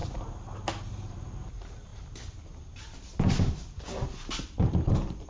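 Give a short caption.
Light clicks.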